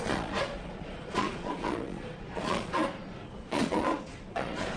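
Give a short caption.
Kitchen clatter: a metal spoon knocking and scraping against an aluminium cooking pot as it stirs, with a pot lid being handled.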